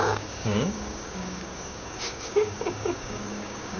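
A cat gives a short grumbling "nnn-nnn" vocalization, followed just under a second later by a second brief call that rises and falls in pitch. A steady high thin whine runs underneath.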